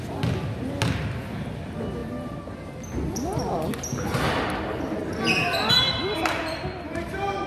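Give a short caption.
Basketball bouncing on a hardwood gym floor during play, with players and spectators shouting in a large gym.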